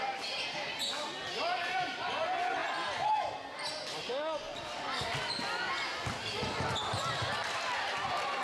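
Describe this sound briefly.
Live basketball game in a gymnasium: a ball bouncing on the hardwood floor with a few sharp strikes, amid constant crowd and player voices and shouts echoing in the hall.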